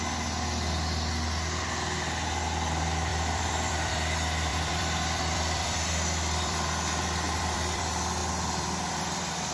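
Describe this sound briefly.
Compact tractor engine running steadily as it tows an ice-resurfacing unit over the rink, a low even drone.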